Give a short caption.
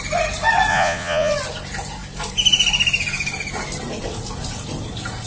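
Birds calling.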